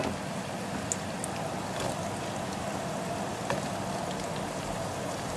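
Carrot pieces frying in hot cooking oil in a nonstick pan: a steady sizzle with a few sharp pops and crackles scattered through it.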